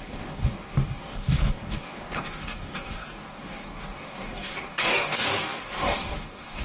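Bicycle being turned and wheeled across a tiled floor: scattered clicks and knocks, then a few brief scuffing noises about five seconds in.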